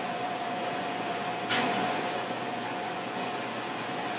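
Steady hum of machine-shop ventilation and running equipment, with a constant mid-pitched tone running through it. A single sharp click sounds a little under two seconds in.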